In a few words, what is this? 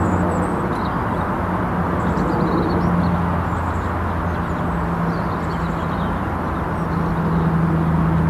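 engine drone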